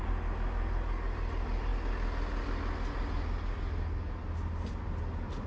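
Passenger train running, with a steady low rumble and a wash of noise.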